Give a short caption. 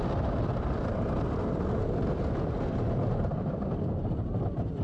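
Wodan, a GCI wooden roller coaster, heard from the front row: a loud, steady rumble and clatter of the train's wheels on the wooden track.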